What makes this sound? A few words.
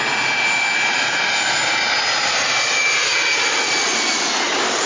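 jet airliner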